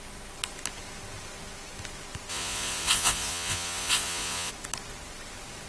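Computer mouse button clicking: about seven sharp clicks, several in quick pairs a fifth of a second apart, over a faint steady hum.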